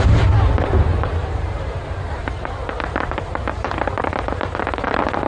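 An aerial firework shell bursts with one loud bang and a low rumble. About two and a half seconds later a run of sharp pops starts and thickens into dense crackling near the end.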